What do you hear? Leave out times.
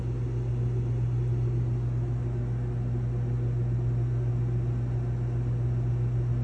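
Mr. Heater Big Maxx MHU50 gas unit heater starting its ignition cycle.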